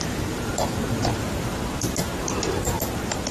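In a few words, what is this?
computer mouse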